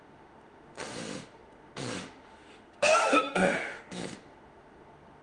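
A person coughs twice, about a second apart, then says a loud voiced "oh" and sighs.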